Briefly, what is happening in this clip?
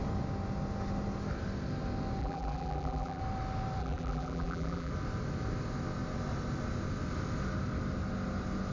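Kawasaki Z650's parallel-twin engine running at steady road speed, with road and wind noise.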